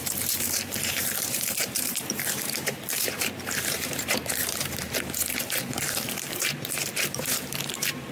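Thick red slime being squeezed and kneaded by hand, giving a dense, irregular run of crackling and popping clicks. It cuts off suddenly near the end.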